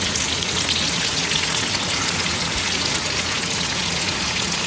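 Chicken pieces deep-frying in a pan of hot oil, a steady dense crackling sizzle.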